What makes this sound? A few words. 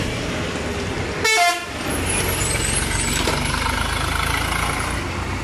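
car horn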